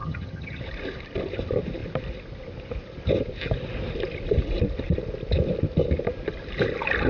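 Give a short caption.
Underwater ambience: water surging and bubbling, swelling and fading several times, with scattered sharp clicks and knocks.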